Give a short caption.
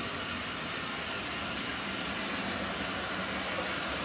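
Gilbert American Flyer HO model trains running on the layout: a steady hissing whir of the locomotive motors and the wheels on the track.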